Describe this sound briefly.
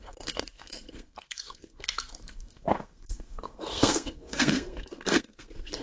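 Close-up chewing of Maltesers, the malted-milk chocolate balls, a dense run of crisp crunches throughout with a few louder bites.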